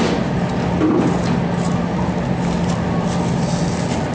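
Steady low mechanical hum over a wash of room noise from a charcoal lamb-skewer grill with automatic rotating skewers and an extraction hood, with a brief murmur of a voice about a second in.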